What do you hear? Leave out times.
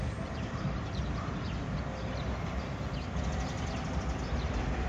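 JR 115-series electric train approaching along the track.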